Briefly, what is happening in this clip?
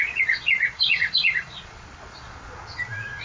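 Northern mockingbird singing.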